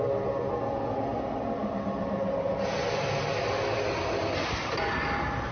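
Tube laser cutting machine moving its front chuck along the bed: a steady machine whine with a rasping grind, joined about halfway by a rising hiss. A sudden loud burst of hissing comes near the end.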